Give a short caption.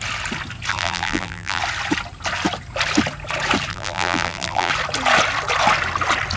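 Cooking oil pouring in a thick stream from a large plastic jug into a hot iron wok, splashing and crackling as it hits the heated metal.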